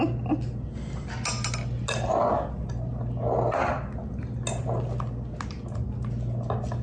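Metal spoon and rubber spatula clinking and scraping against a glass mixing bowl as thick pudding filling is scooped out, with a handful of sharp clinks, the loudest about three and a half seconds in.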